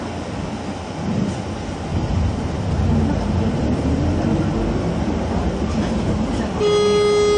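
Low engine and road rumble heard from inside a moving vehicle, with faint voices in the background. A little before the end, a loud, steady pitched tone starts and holds.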